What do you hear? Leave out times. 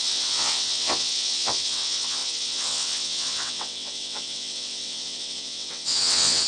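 Western diamondback rattlesnakes rattling: a continuous high, dry buzz, a defensive warning from disturbed snakes.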